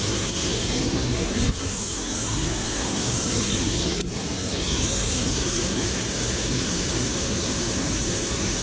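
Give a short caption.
Waterfall pouring over a stone dam: a steady, loud rush of falling water.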